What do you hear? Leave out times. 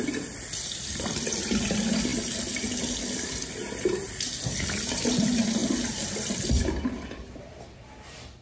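Tap water running into a bathroom sink while someone splashes water onto their face with cupped hands.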